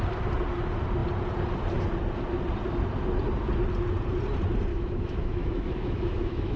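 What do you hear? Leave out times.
Wind rushing over the microphone of a camera on a moving bicycle.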